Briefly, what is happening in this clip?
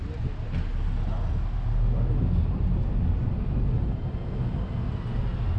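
Ride noise inside a moving road vehicle: a steady low engine and road rumble, with three sharp knocks or rattles spread through it.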